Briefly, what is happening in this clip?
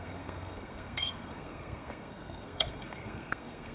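Spoons, plates and cups clinking now and then as a meal is eaten, about six sharp separate clinks.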